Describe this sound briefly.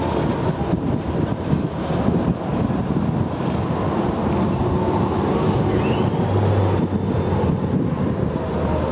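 Low-floor tram rolling past and turning through a tight curve.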